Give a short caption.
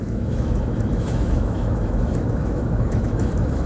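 Steady low drone of running ship's machinery with a deep hum, and a few faint clicks.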